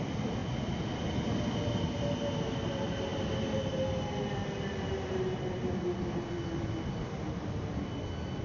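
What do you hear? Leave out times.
South Western Railway electric multiple-unit train running into the platform, with wheels rumbling on the rails and a whine that falls steadily in pitch as the train slows.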